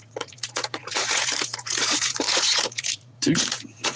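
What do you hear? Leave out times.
Plastic shrink wrap being torn off sealed trading-card boxes and crumpled.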